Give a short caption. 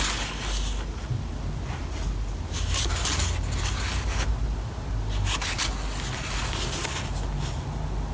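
Pages of a handmade-paper sketchbook being turned and pressed flat by hand.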